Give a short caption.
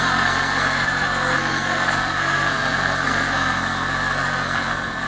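Small compact tractor's diesel engine running steadily under load while pulling a tine cultivator through dry soil. The engine note shifts abruptly a few times.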